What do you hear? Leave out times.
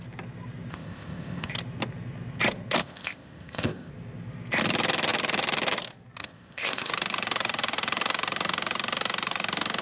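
Cordless impact wrench driving the pusher bolts on a tractor's rear wheel hub to break the hub's wedge loose.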